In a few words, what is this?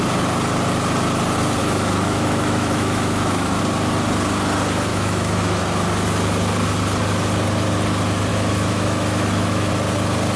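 shredder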